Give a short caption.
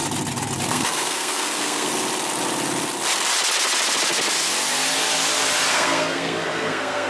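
Nitrous Buick Regal drag car's engine running loud and steady at the starting line.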